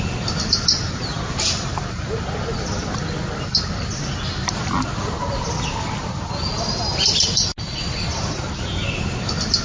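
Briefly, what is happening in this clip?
Blue-capped rock thrush calling.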